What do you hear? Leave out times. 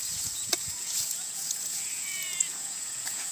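A ladle scraping and knocking against a clay pot as a goat blood fry is stirred over a wood fire, a few separate clicks. A steady high-pitched hum runs underneath, with a few short chirps.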